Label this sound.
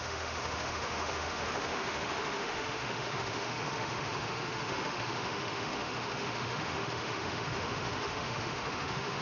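truck engine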